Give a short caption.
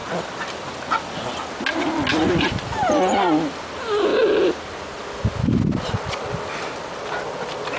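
Small black Scottish terrier giving several short whining yelps, most falling in pitch, at intervals.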